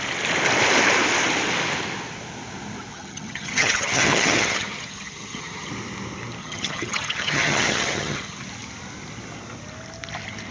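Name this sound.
sea water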